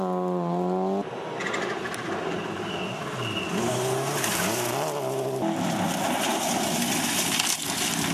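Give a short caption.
Rally cars at full throttle on a gravel stage, several passes cut together. The engines rev up and drop back repeatedly through gear changes, over the scrabble of tyres and spraying gravel.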